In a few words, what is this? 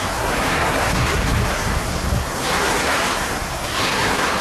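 waves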